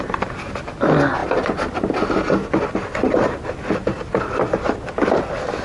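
Wooden parts being handled in a wooden telescope storage case: a run of light knocks and clicks with some scraping and rustling, and one sharper knock about five seconds in.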